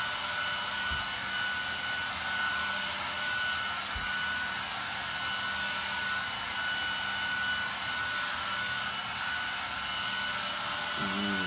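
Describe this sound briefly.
Steady whir of a motor-driven fan.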